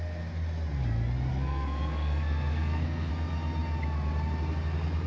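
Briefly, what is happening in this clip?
Diesel engine of heavy earthmoving equipment running steadily under load, its pitch rising and falling as it revs up and eases off.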